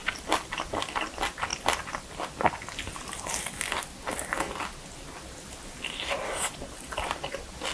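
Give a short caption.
Close-miked chewing of cold spicy kimchi noodles and a dumpling: dense wet chewing and biting.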